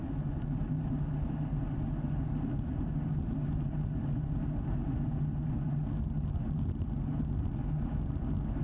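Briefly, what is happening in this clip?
Road bike tyres rolling over the road, a steady hum and rush that keeps on without a break.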